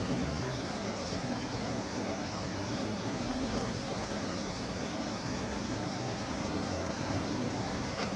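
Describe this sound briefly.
Steady rush of a shallow mountain river flowing over big boulders.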